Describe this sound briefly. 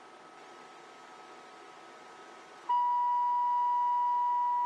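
Steady cooling-fan noise with a faint whine.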